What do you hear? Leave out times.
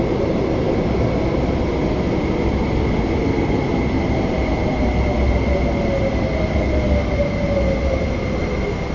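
MTR Tuen Ma Line electric train running on the rails with a steady low rumble and a traction-motor whine.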